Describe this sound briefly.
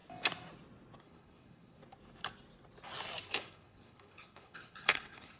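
Clicks and taps of a DVD being handled and set into the tray of an external disc drive.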